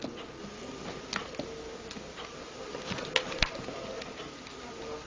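Sporadic sharp clicks and taps of mobile phones being handled, the loudest a pair of clicks about three and a half seconds in, over a faint steady buzzing hum.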